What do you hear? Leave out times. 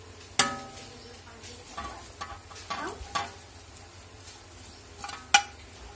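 Metal spatula clinking and scraping against a steel wok while stirring a simmering broth with vegetables. Sharp separate clinks.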